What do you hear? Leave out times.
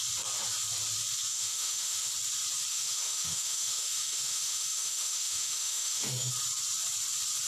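Squid and melinjo-skin stir-fry sizzling steadily in a wok, with a few sharp clicks and knocks here and there.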